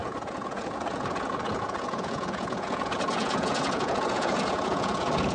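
Massey Ferguson 135 tractor engine running steadily.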